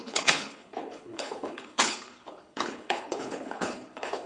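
Hard plastic clicks and knocks as a Makita 18V Li-ion battery and its charger are handled and set down in the plastic carry case: many sharp taps in uneven succession, the loudest about half a second in.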